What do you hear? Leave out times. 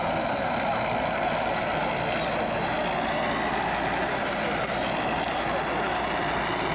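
Mi-8-type military helicopter flying low overhead: steady, loud turbine and rotor noise with no breaks.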